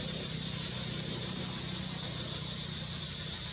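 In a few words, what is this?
engine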